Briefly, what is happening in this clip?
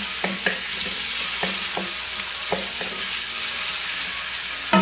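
Diced chicken breast sizzling in hot oil with onion and garlic in a large wok, stirred with a wooden spoon that scrapes the pan in repeated short strokes.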